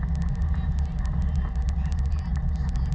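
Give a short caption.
Steady low rumble of wind buffeting and ride vibration on a camera mounted to a moving Taga cargo bike, with frequent small rattling clicks from the frame.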